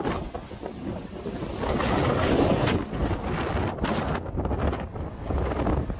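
Strong, gusty wind buffeting the microphone over the low rumble of a MAN KAT1 truck's diesel engine as the truck pulls past, towing a camper van. The wind is louder from about two seconds in.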